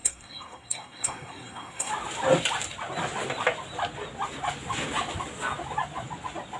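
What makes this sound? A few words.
chicken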